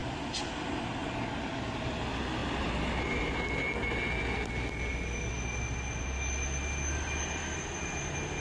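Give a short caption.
Decorated mountain minibuses and other traffic passing close by, their engines accelerating hard.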